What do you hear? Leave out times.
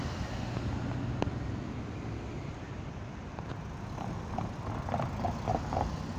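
Steady road traffic noise.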